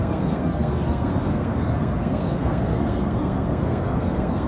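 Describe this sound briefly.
Steady background noise with many small birds chirping in short, high calls throughout.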